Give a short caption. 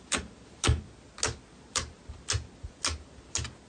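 Hands squeezing and kneading a crunchy green slime: dense, fast crackling.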